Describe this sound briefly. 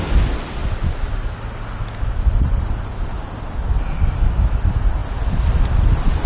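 Wind buffeting the microphone with a heavy low rumble, over the wash of surf that swells and fades several times.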